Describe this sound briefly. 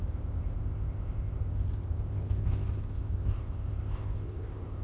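Bus engine running and road noise heard from inside the cabin, a steady low drone with occasional rattles and knocks.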